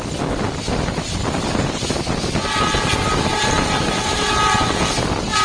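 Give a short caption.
Express train running at speed, with wheel rumble and wind on the microphone.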